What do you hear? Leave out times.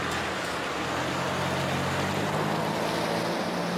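Street traffic noise.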